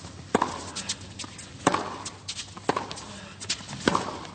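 Tennis ball struck by rackets in a baseline rally: four sharp hits about a second apart, with fainter ticks in between.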